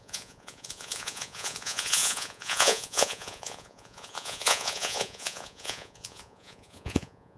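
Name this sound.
foil wrapper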